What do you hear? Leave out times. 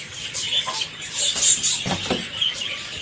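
Aseel chickens clucking and calling while being fed, with occasional knocks and clatter of feed containers being handled.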